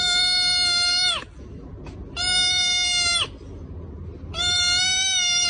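Kitten giving three long meows at a steady, fairly high pitch, each lasting a little over a second, with about a second of pause between them.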